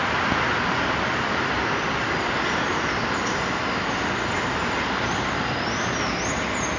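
Steady city traffic hum. From about two seconds in, birds chirp in short, high, rising-and-falling calls.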